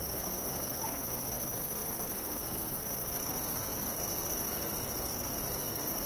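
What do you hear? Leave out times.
Night insect chorus: a steady, unbroken high-pitched trill.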